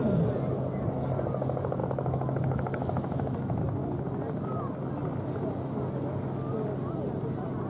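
Distant voices and calls of people outdoors over a steady low hum, with a rapid fluttering rattle from about a half to three seconds in.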